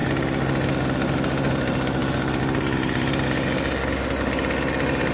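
McCulloch MAC 438 two-stroke chainsaw, freshly rebuilt, idling steadily at an even pitch.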